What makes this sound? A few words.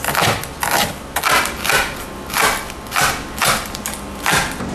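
knife chopping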